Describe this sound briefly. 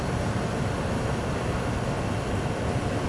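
Keikyu New 1000 series electric train with Toyo IGBT-VVVF inverter running, heard from inside the passenger car: a steady, even rumble of wheels on the rails.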